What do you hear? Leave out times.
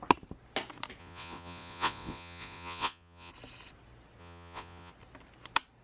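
Handling noise.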